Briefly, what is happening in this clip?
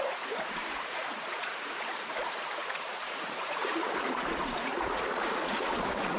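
Steady rush of river water.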